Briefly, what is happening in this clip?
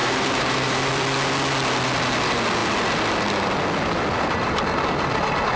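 Motocross bike engine running on a dirt track, its pitch rising and falling with the throttle, over a constant rush of noise.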